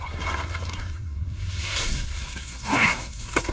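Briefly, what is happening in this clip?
Water splashing as a hooked pike is played on the line.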